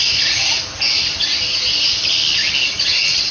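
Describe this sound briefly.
Insects chirring steadily in a high, pulsing band.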